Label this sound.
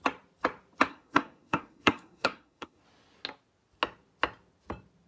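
knife chopping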